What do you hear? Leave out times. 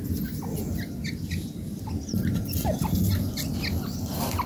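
Partridge (teetar) giving short, faint chirping calls over a low rumble.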